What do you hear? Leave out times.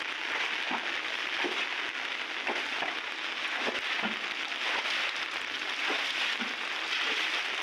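Rain falling: a steady hiss with scattered faint ticks of drops.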